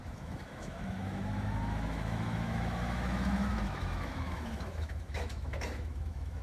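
Daewoo G25S forklift's Hercules 2.7-litre gasoline engine running as the truck drives up, rising in pitch and then easing off about three and a half seconds in, with a whine rising and falling above it. A few short clacks follow, and a brief sharp noise sounds just before the end.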